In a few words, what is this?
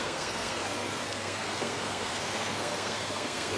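background noise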